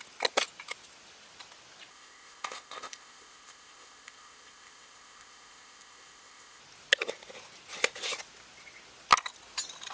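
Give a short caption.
Scattered sharp clicks and crackles in a few short clusters.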